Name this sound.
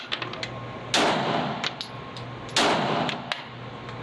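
pistol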